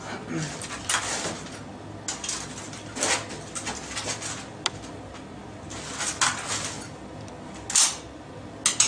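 Footwork on a concrete floor: several short shoe scuffs and shuffling steps with clothing rustle as a man pivots on the spot. The loudest scuffs come about six and eight seconds in.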